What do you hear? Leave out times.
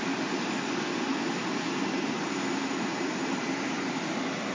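Aerial ladder fire truck's engine and hydraulic system running, a loud steady drone, as the aerial ladder is raised.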